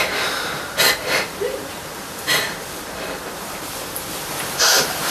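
Actors playing zombies making quiet breathy noises as they feed on a body: about five short, sharp breaths or sniffs, the loudest near the end.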